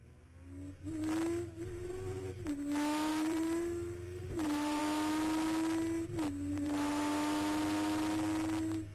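Honda CBR1100XX Blackbird's inline-four engine under hard acceleration: the engine note climbs, drops back and climbs again three times as the rider shifts up through the gears, with heavy wind noise over it. Near the end the throttle is rolled off and the sound falls away.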